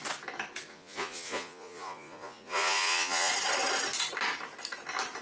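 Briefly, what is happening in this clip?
DeWalt cordless drill run in repeated short bursts and a few longer runs, boring holes in ash chair rails, with knocks and rubbing of the wood between runs.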